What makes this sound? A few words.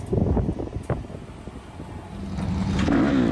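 dirt bike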